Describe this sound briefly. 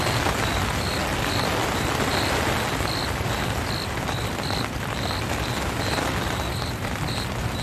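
Steady heavy rain falling.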